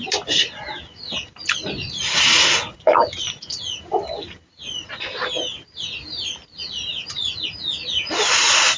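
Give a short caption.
Mouth slurping and sucking on a ripe mango by hand.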